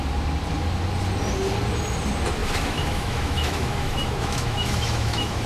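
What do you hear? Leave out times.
Cabin sound of an electric trolleybus: a steady low hum and rumble from the electric drive and the road, with a steady whine over it and a few sharp clicks and knocks.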